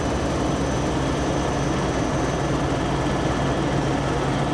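Helicopter in flight: the steady, loud drone of rotor and engine, with a thin high whine held above it.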